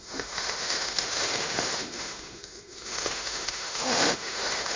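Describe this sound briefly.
Shredded newspaper bedding crinkling and rustling around a newborn Siberian husky puppy as it shifts in the paper.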